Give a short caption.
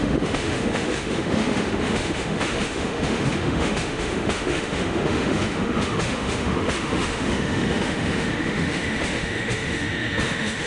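An R32 subway train approaching on an elevated track, its rumble growing louder.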